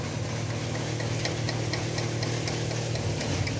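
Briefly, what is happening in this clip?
Narmada hydraulic thresher running steadily under load on its diesel drive, a constant even engine-and-drum drone while it threshes ajwain.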